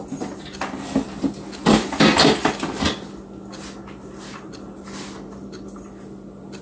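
Metal-framed dining chairs being lifted and stacked onto each other, knocking and clattering, with the loudest knocks bunched about one and a half to two and a half seconds in before it goes quieter. A steady low hum runs underneath.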